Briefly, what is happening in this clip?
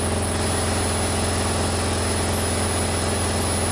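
Whirlpool front-loading washing machine on its spin cycle: the drum spins at a constant speed with a loud, steady hum and whir.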